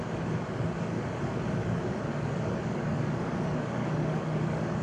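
Flight-deck noise of an Airbus A220 on its takeoff roll, its Pratt & Whitney PW1500G geared turbofans at takeoff thrust: a steady, even noise with a low hum, growing slightly louder as the aircraft accelerates toward V1.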